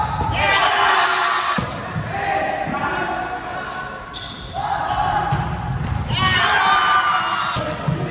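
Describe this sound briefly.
Indoor volleyball play: players' voices calling and shouting, with the sharp smacks of the ball being hit and striking the floor, echoing in a large gym.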